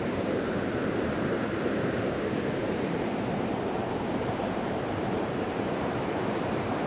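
Small creek running steadily over a rocky riffle into a pool, an even rushing of water.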